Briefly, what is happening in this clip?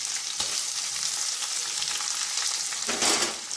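Chopped onions frying in hot mustard oil in a kadhai, a steady sizzling hiss.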